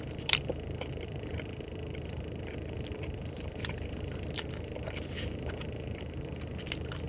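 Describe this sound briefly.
Steady low hum of a car cabin, with scattered small crinkles and clicks as a plastic sauce packet is handled and squeezed.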